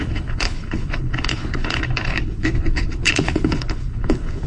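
Irregular scratching, scraping and clicking of hard plastic as a cup-holder insert is worked into place by hand inside a jet ski's console.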